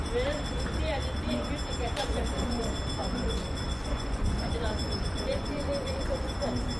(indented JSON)
{
  "title": "Piazza Stazione, Parabiago, Stazione",
  "date": "2007-09-15 15:57:00",
  "description": "stazione (settembre 2007)",
  "latitude": "45.55",
  "longitude": "8.95",
  "altitude": "182",
  "timezone": "Europe/Rome"
}